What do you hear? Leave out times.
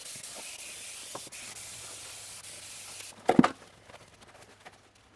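Caked dirt and grime being scooped and scrubbed out of a stripped Saab 900 engine bay, heard as irregular scraping and rubbing strokes on the metal.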